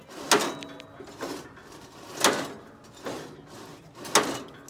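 Plastic oil bottle squeezed against a transplanter's roller drive chain, squirting oil onto it. There is a short, sharp squirt about every two seconds, three times in all.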